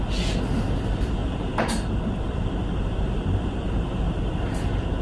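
Knife slicing raw chicken breasts on a cutting board, with three short knocks of the blade against the board, the sharpest near two seconds in. A steady rushing background noise runs under it.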